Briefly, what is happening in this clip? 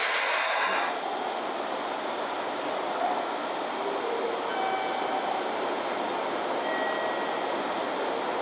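A JR 313 series electric train standing at a station platform, its equipment running steadily, with scattered short tones over the hum.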